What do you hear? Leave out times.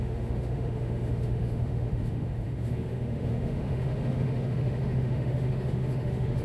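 Steady engine and tyre noise of a vehicle driving along a paved road, heard from inside the vehicle: a continuous low drone with road hiss above it.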